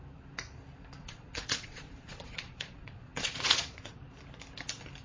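Foil pouch crinkling and tearing as it is opened by hand, in a string of short rustles, the loudest about three and a half seconds in.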